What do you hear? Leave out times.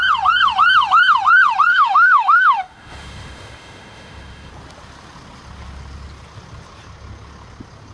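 RCMP police SUV's siren signalling a vehicle to pull over.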